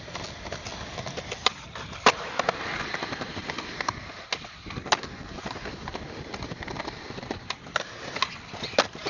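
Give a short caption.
Skateboard wheels rolling over asphalt and concrete, broken by sharp pops, landings and board clacks from repeated trick attempts.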